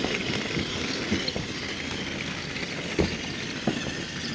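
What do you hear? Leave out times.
Battery-operated Thomas the Tank Engine toy train running on plastic track: its small electric motor and gears whir while the wheels rattle over the track.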